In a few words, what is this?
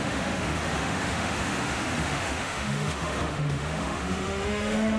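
4x4 engine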